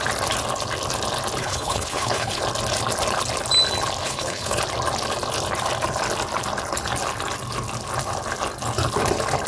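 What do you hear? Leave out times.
Parboiled basmati rice being scooped out of its cooking water with a steel ladle and laid over chicken in a steel pot, with a steady watery sound of the starch water draining and splashing.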